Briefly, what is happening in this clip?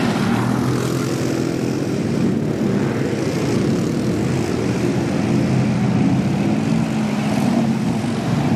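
Engines of a Ford mud truck and ATVs running and revving as they churn through a deep mud pit, the engine pitch rising and falling.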